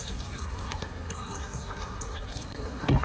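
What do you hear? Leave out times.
Canoe paddles dipping and pulling through the water.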